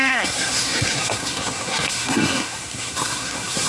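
A person's drawn-out, quavering laugh at the start and a short vocal sound a little past halfway. Between them, faint scraping of garden rakes through loose ground stump chips and soil.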